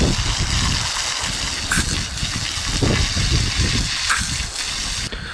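Garden hose spraying water onto a hot tub's pleated cartridge filter, rinsing the dirt out of it; a steady gushing hiss that thins out abruptly near the end.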